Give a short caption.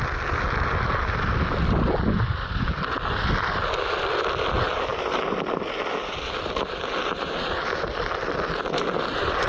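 Onewheel Pint's tyre rolling over a dirt and gravel trail: a steady crunching, scraping hiss.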